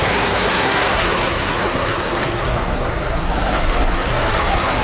Jizazalay, Ponso no Tao - Waves and tides
Small pier, sound of the waves
Zoom H6 +Rode NT4